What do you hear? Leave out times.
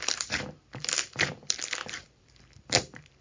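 Glossy slime being stretched, pressed and poked by hand, making irregular sticky pops and crackles, with a couple of brief pauses.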